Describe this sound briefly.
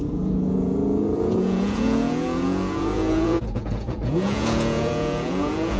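Tuned 2015 Audi S5's supercharged 3.0-litre V6 at full throttle through the gears, heard from inside the cabin. The engine note climbs and drops sharply at each upshift, in three separate runs cut together.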